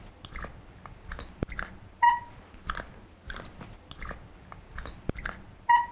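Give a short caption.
Birds chirping in an evenly repeating pattern: short high chirps, often in pairs.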